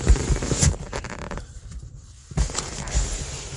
Sound effects > Vehicles
VEHMech-Samsung Galaxy Smartphone, CU Drink Cup Holder, Push In, Pull Out Nicholas Judy TDC
A drink cup holder pushing in and pulling out from car.